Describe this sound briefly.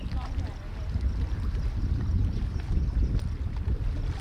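Wind buffeting the microphone as a heavy, uneven low rumble over the lakeshore.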